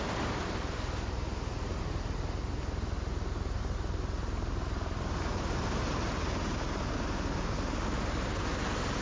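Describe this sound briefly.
Ocean surf breaking and washing over the sand in swells that rise and ease several times, with wind rumbling on the microphone.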